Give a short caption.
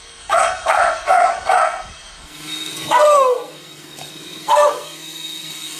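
A dog barking repeatedly at a running Roomba robot vacuum, in quick runs of sharp barks broken by a few drawn-out whining calls that fall in pitch. A steady motor hum from the robot vacuum comes and goes under the barking.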